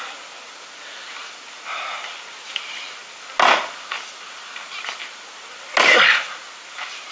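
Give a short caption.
Axe chopping wood on a chopping block.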